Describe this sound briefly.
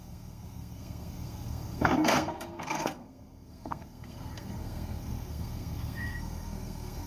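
Excavator diesel engine running with a steady low hum, broken by metal clanks.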